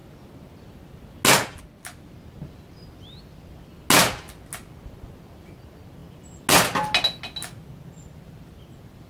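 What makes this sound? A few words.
air pistol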